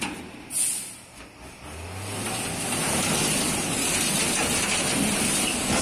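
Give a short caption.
Heavy diesel truck engine running hard under load.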